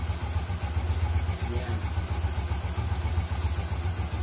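Motorcycle engine of a tricycle idling steadily, with an even, fast low putter.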